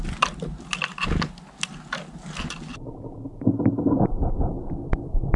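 A great tit rummaging in sunflower seeds on a wooden feeder tray makes a dense run of crisp clicks and crunches. After a short lull, a duller rustle follows with a few sharp ticks.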